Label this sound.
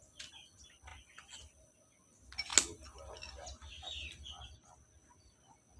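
pruning shears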